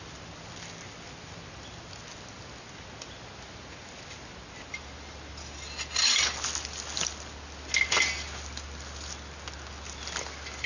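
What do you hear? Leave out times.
Brushing and rustling through forest undergrowth.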